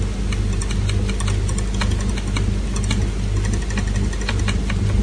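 A paint-loaded sponge dabbed repeatedly against a canvas board, making faint, quick, irregular taps, over a steady low hum.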